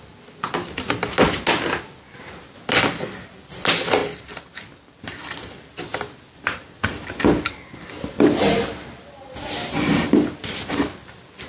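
Scattered light clicks, taps and knocks from handling a plastic artificial flower-tree decoration and its box base while a braided charging cable is plugged into it, with brief rustles in between.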